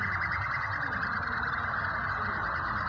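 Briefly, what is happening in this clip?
Police motorcycle sirens sounding continuously in a fast warble, with the motorcycles' engines running underneath.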